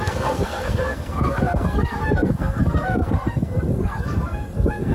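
A flock of Canada geese honking as they take off, with many overlapping calls. The rapid low beating of their wings runs underneath the calls and is loudest a couple of seconds in.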